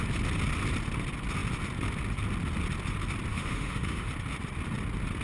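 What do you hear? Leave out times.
Steady road and wind noise of a car driving along, picked up by a microphone on the outside of the car: tyre rumble and a constant rush of air.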